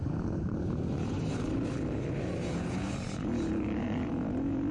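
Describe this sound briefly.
Race car engine running hard and continuously, its revs rising and falling over and over as it accelerates, shifts and lifts through the corners.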